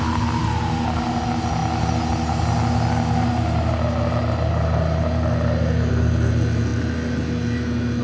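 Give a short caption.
Heavy metal band's distorted electric guitar chord held and ringing, with no drums.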